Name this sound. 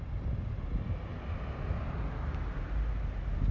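traffic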